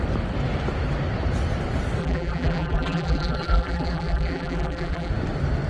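Steady city street ambience: a low rumble and hiss of urban traffic, with no single event standing out.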